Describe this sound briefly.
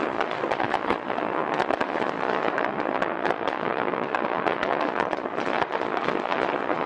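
Dense barrage of many fireworks going off at once: aerial shells bursting and firecrackers cracking. The bangs are so many that they merge into a steady loud din, with sharp cracks all through it.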